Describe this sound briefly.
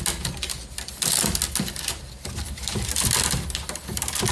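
Peeled wicker rods being woven into a basket wall: irregular clicks and taps as the stiff rods knock and rub against one another, over a low steady hum.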